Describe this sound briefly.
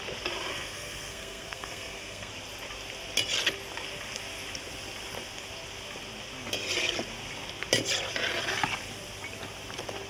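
Onion pakodi deep-frying slowly in a kadai of hot oil over a low flame, a steady sizzle.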